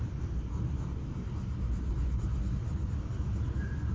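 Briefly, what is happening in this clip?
Colored pencil scratching faintly on paper as it shades in a small area, over a low background rumble.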